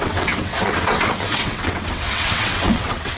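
A few faint, soft swishes of a dry microfiber cloth wiping the screen of a flat-screen TV, the clearest in the middle.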